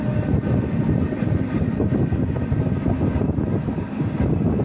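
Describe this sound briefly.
ER2K electric multiple unit running, heard at the side window: steady rumble of wheels on the rails, with a faint steady whine over it.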